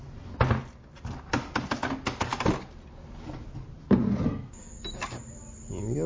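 Plastic hard cover of a Brother computerised sewing machine clattering and knocking as it is handled and lifted off, with a heavy thump about four seconds in. A steady high-pitched whine starts suddenly near five seconds as the machine powers up.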